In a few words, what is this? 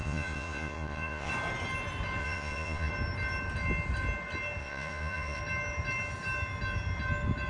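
crossing bell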